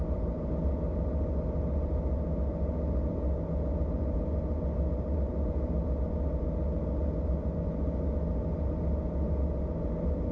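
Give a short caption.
ÖBB diesel railcar running steadily, heard from the driver's cab: a constant low engine drone with steady tones over the rumble of the wheels.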